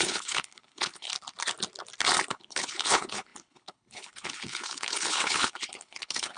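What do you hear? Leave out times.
Foil trading-card pack wrappers being torn open and crumpled by hand: crinkling and ripping in irregular bursts with brief pauses.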